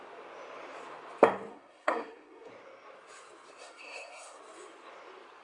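A glass mixing bowl knocks sharply twice against the countertop, less than a second apart, over the soft rubbing of hands working stiff dough in the bowl.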